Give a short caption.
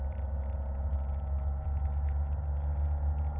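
Car driving on a wet road, heard from a camera mounted on its hood.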